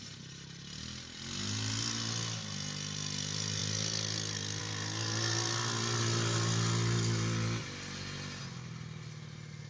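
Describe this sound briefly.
TaoTao 150cc four-stroke ATV engine running under way, revving up and easing off several times.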